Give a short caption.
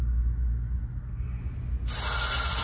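Aerosol carburetor cleaner sprayed through a thin extension straw into the low-speed jet of a disassembled carburetor to flush it clean.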